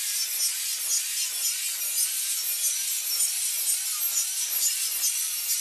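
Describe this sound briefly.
Big angle grinder cutting through the thin steel tubes of an old metal bed frame: a loud, steady, high grinding hiss whose motor pitch wavers as it loads up in the cut.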